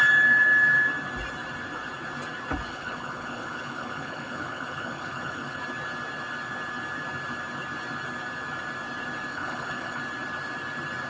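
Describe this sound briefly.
Brother Project Runway CE1125 sewing machine's bobbin winder running, a steady high whine winding red thread onto the bobbin.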